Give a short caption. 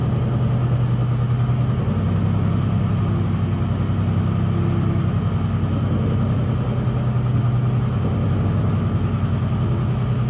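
Large forklift's engine running under load while carrying a heavy steam engine onto a trailer.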